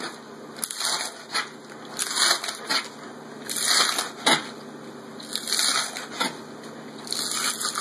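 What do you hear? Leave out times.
A chef's knife chopping green onion stalks into half-inch pieces on a cutting board.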